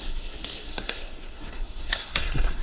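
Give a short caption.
Red deer stag eating at a feeding spot.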